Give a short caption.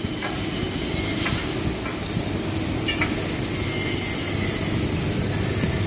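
Hydraulic CNC press brake's pump unit running, a steady hum with an even hiss over it.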